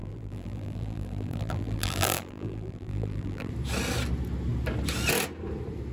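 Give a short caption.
Milwaukee M12 Fuel cordless impact driver running in several short bursts, driving screws to fasten the condenser fan guard grille, over a steady low rumble.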